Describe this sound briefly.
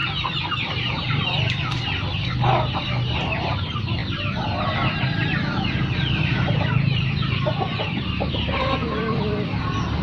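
A flock of chickens clucking and calling continuously at feeding time.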